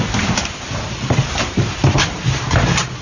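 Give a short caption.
Footsteps on the stone steps of a cave path.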